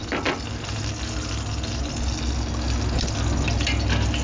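Chicken thighs sizzling on the grate of a charcoal kettle grill running over 400 degrees, a steady hiss, with a couple of light clicks from metal tongs.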